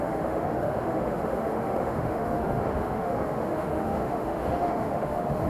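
Spinning reel being wound steadily on the retrieve, a continuous even whirr of the reel's gears and rotor.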